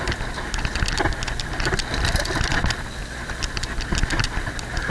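Cyclocross bike ridden along a bumpy dirt trail: a low rumble from the ride, with many quick rattling clicks as the bike jolts over the ground and one sharp knock a little before three seconds in.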